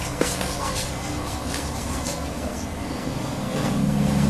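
A low, steady mechanical hum that grows louder about three and a half seconds in, with a few faint clicks and knocks over it.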